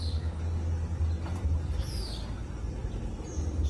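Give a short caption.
Water running from a garden hose into a plastic bottle, over a steady low rumble. A bird calls several times with short, high, falling chirps.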